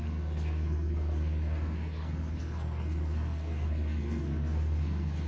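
Steady low mechanical hum running throughout, with faint light rattles of garlic powder being shaken from a plastic container.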